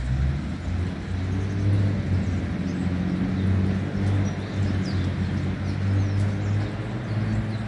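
A vehicle engine running with a low, wavering hum, and a few faint bird chirps high above it.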